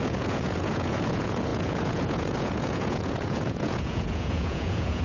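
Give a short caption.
Steady engine drone and wind noise of an aircraft in flight.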